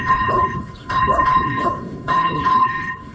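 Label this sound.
crossing bell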